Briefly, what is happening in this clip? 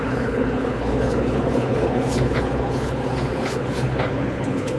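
A steady machine-like hum runs throughout. Over it come scattered light clicks and scrapes from a paintbrush worked along a door edge and knocked in a paint can.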